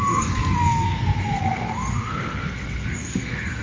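Ambulance siren wailing faintly: one tone sliding slowly down, climbing back up about two seconds in, and starting to fall again near the end.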